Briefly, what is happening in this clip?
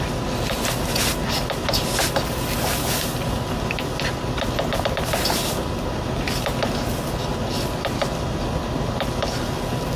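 Steering-wheel menu buttons of a 2022 Honda Passport TrailSport clicking as they are pressed, in single clicks and quick runs of several, scattered throughout over a faint steady hum.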